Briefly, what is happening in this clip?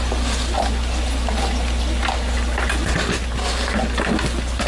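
Scattered light clicks and clatter of soil mix and containers being handled in a plastic barrel, over a steady low rumble.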